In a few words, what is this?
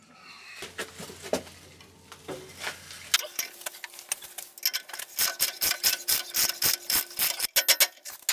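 ratchet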